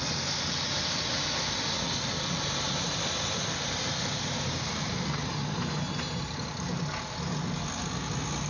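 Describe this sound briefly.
1400-700 horizontal wood chipper running steadily under load while its conveyor discharges chips: a continuous low machine drone with a thin steady whine above it.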